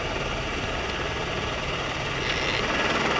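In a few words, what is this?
helicopter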